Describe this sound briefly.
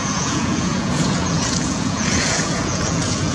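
Outdoor ambience.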